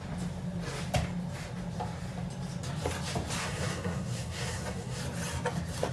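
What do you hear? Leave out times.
Kitchen knife cutting raw meat and fat on a wooden cutting board: the blade slices through the meat and taps and scrapes the board in quick irregular strokes.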